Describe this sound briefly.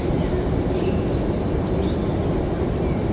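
Outdoor morning ambience: a steady low background rush.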